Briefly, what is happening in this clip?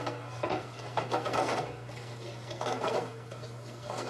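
Fresh cranberries dropped by the handful into a stainless steel saucepan of sugar water, giving scattered light knocks and splashes against the pot. A steady low hum runs underneath.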